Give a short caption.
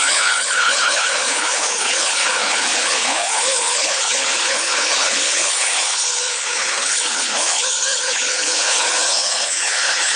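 Several 1/8-scale nitro off-road RC buggies racing, their small glow-fuel two-stroke engines whining high and revving up and down over one another without a break.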